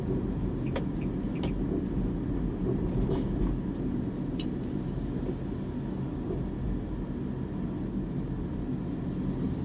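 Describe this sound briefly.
Car driving, heard from inside the cabin: a steady low engine and tyre rumble that grows gradually louder, with a few light knocks and rattles.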